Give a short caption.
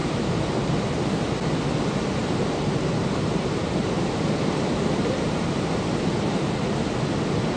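Steady rush of falling water from Niagara's Horseshoe Falls.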